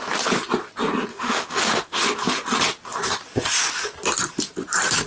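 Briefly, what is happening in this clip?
Scissors cutting through the packing tape of a cardboard shipping box and the box being handled and its flaps pulled open: irregular scraping, rustling and tearing with sharp clicks.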